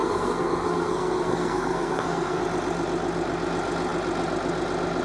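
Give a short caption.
Crawler bulldozer's diesel engine running steadily at a constant pitch.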